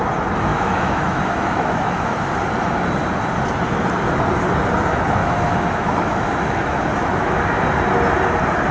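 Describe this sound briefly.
Steady outdoor background noise: wind on the microphone over a distant hum of city traffic.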